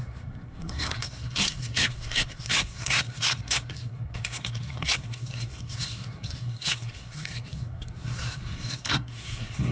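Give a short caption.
Paper being handled and rubbed against a work surface.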